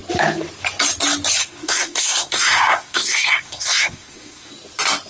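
Metal spatula scraping and stirring onions, capsicum and ground spices in a metal kadhai: a quick run of scrapes and clinks for about four seconds, then one more scrape near the end.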